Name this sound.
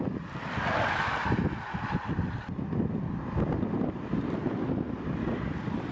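wind noise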